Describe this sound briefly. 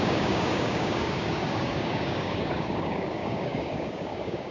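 Waterfall rushing.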